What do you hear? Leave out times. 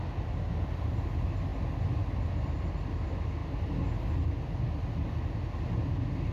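ONCF passenger train carriage running at speed, heard from inside: a steady low rumble of the wheels on the rails that does not let up.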